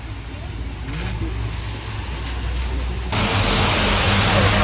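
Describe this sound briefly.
Outdoor background noise: a low steady rumble with faint indistinct sounds during a silent pause in the prayer.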